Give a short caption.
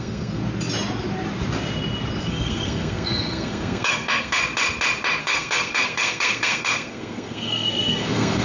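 Passing motor traffic: vehicle engines running, with short horn-like tones.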